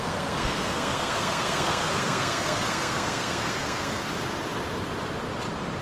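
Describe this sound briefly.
Fast-flowing mountain river rushing steadily, a continuous wash of water noise.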